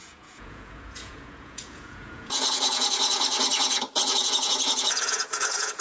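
A flat hand file filing the edge of a bronze plate clamped in a vise, starting about two seconds in. It makes repeated scratchy strokes with short breaks between them.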